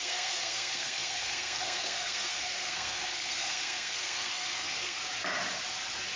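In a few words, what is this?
frying food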